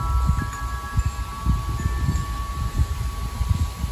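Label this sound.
wind chime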